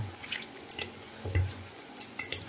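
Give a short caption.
Two wooden spatulas stirring and tossing juicy sliced green mango in a stainless steel bowl.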